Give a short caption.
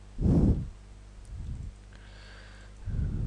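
Breath blowing on a close microphone.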